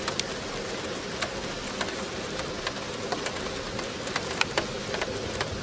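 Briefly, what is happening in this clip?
Honeybees buzzing steadily at a hive being heated for varroa mite treatment.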